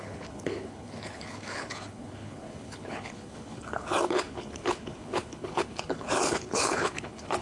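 Eating instant ramen: irregular slurps and crunchy chewing start about three and a half seconds in, ending in a long, loud slurp of noodles.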